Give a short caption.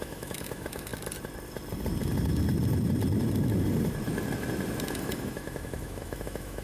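Paramotor engine running steadily at low throttle.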